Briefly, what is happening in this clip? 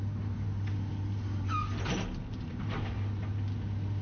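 Caterpillar excavator's diesel engine and hydraulics running steadily, heard from inside the cab, with a low hum and a hydraulic whine that rises and falls as the boom and bucket move. Scattered clicks and rattles of gravel come from the bucket spreading the rock.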